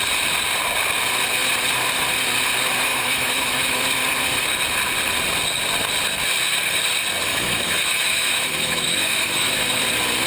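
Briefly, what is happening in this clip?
Open 500cc micro sprint car engine racing at high revs, heard loud from on board. The revs dip and climb again and again.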